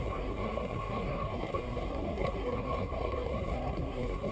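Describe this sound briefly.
Steady, loud wind rushing over a GoPro's microphone while riding a road bike on asphalt.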